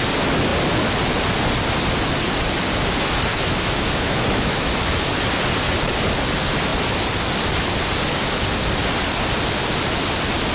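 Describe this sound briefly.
Loud, steady wind rush on the microphone of a camera riding on a motorcycle at road speed, a constant hiss with no engine note standing out.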